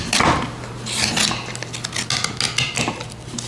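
Hook knife carving into a wooden spoon blank: short scraping cuts and sharp snicks as the blade slices shavings out of the bowl, a quick run of several cuts in the second half.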